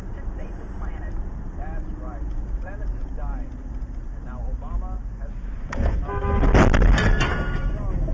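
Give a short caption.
Dashcam audio of a car in traffic: steady low cabin and road rumble.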